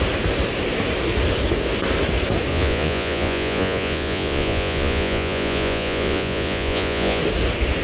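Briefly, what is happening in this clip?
Steady rushing of a flowing creek, with wind rumbling on the microphone.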